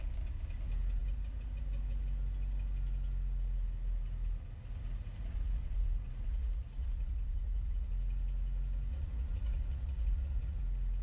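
International Scout engine idling steadily at operating temperature, with low oil pressure at idle. The owner suspects failed camshaft bearings and rocker assemblies running dry.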